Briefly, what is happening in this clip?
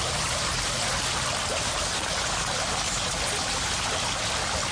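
Steady hiss and splash of running water.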